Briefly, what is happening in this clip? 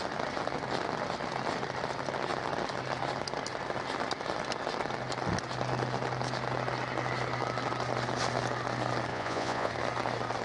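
Pouring rain: a steady, dense hiss with many sharp close drop ticks.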